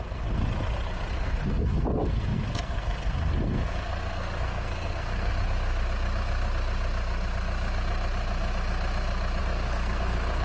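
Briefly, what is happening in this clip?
Zetor 7011 tractor's four-cylinder diesel engine running steadily.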